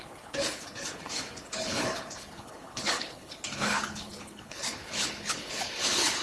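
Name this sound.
spatula stirring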